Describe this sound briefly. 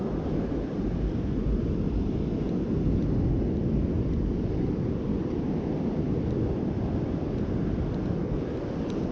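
Ocean surf breaking and washing up the beach, with a steady low rumble of wind buffeting the microphone.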